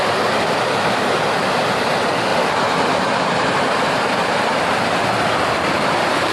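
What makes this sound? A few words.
stream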